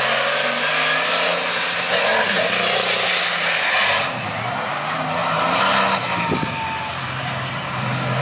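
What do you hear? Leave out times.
Diesel-powered monster truck engine revving hard again and again, its pitch rising and falling with each blip of the throttle.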